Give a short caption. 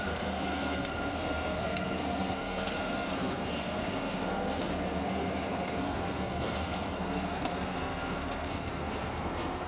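Canadian Pacific diesel locomotives pulling out, engines rumbling low under a steady high-pitched squeal of wheels on the rails, with a few sharp clicks. The sound is loudest early and slowly fades as the train moves away.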